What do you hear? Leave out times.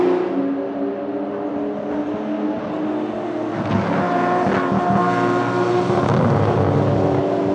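BMW 3.0 CSL Group 2 race cars' 3.2-litre straight-six engines revving hard on track, mixed with other historic touring cars.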